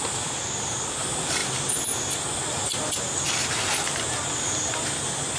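Steady high-pitched drone of insects, wavering slightly, with a few short sharp crackles clustered in the middle.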